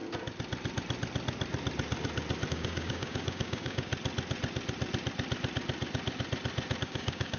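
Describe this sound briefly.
Single-cylinder engine of a 1970 Montgomery Ward 14 hp garden tractor running steadily, its exhaust pulses even throughout.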